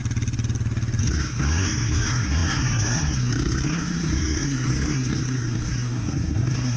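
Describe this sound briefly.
Sport ATV (quad) engine running and revving as it is ridden.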